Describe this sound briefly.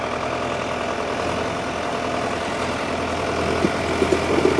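Diesel tractor engines running steadily and hard, under load on a tow chain during a pulling contest.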